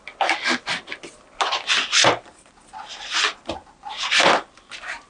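Plastic refrigerator water-line tubing being fed by hand through a hole in the refrigerator housing: faint rubbing and scraping with a few light taps, the sharpest about two and four and a half seconds in.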